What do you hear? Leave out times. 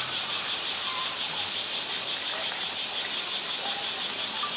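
Cicadas in chorus.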